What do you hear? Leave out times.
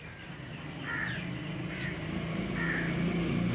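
An engine running.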